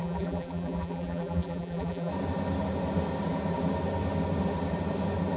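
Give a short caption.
Steady low hum and rumble of an induction cooktop running under a stockpot of simmering soup.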